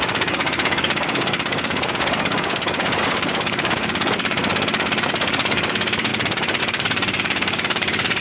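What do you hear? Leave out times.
Inboard engine of a wooden pompong racing boat running at high speed in a speed trial, a loud steady drone.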